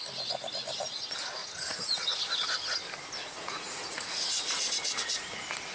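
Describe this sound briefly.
Small birds chirping.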